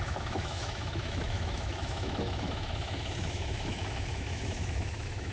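Farm tractor's diesel engine running steadily with a low, even rumble.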